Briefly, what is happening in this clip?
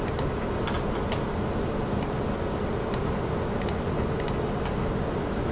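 Irregular, scattered clicks of a computer keyboard and mouse while working in 3D software, about ten in all, over a faint steady hiss.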